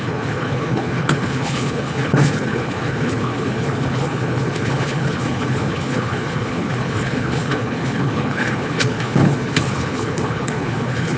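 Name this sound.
hand tools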